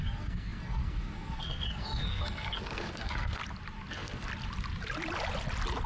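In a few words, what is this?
water splashing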